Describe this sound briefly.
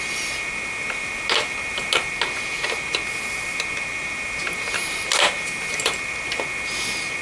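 Long metal screwdriver clicking and tapping against the metal fins of a Noctua NH-L12 low-profile CPU cooler and its spring-loaded mounting screw while it is fished into place to catch the screw.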